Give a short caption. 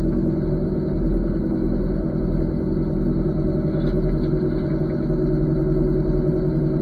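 Pickup truck engine running under load while towing, with rumbling road noise.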